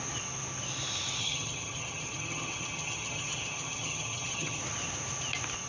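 Night chorus of crickets and other insects: a steady, high-pitched pulsing trill with short chirps repeating through it. A single sharp click sounds near the end.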